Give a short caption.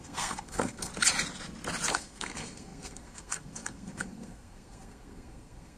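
Paper pages of a CD booklet being turned by hand.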